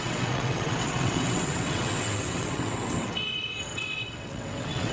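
Steady street traffic noise with a faint high whine, and two short vehicle horn toots in quick succession about three and a half seconds in.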